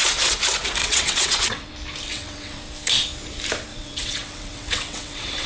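Paper handled for papier-mâché: a quick run of crackling rustles for about two seconds, then a few scattered light taps and rustles. A faint steady hum comes in about one and a half seconds in.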